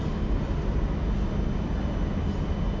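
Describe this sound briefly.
Singapore MRT train running at speed: a steady low rumble of wheels on track with a thin steady whine above it and a few faint clicks.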